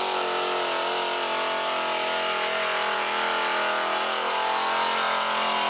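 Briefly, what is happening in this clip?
A lifted pickup truck's engine revving hard under load as it drags a weight sled, its pitch held high and creeping upward.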